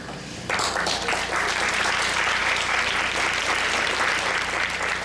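Audience applauding, the clapping breaking out suddenly under a second in and carrying on steadily.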